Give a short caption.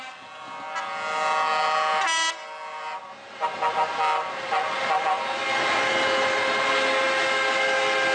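Truck air horns sounding in long runs of changing notes, like a tune played on the horns.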